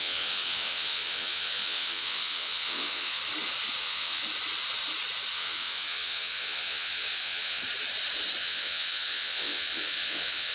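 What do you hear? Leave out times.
Stovetop pressure cooker on a gas burner letting off steam through its whistle vent.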